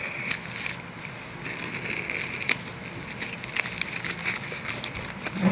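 Plastic parcel wrapping and packing tape crackling and rustling as a courier parcel is slit with a box cutter and its wrapping pulled open, full of small clicks. A louder crinkling burst near the end as the bubble-wrapped contents are pulled out.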